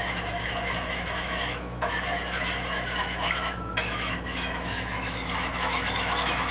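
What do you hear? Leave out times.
Wire whisk stirring brown gravy mix into liquid in a nonstick frying pan, mixing the powder in so the gravy can thicken.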